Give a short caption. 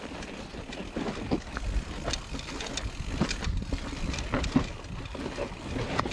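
Mountain bike clattering over a rough, rocky trail: a steady run of sharp knocks and rattles from the bike over tyre noise, with a low rumble underneath.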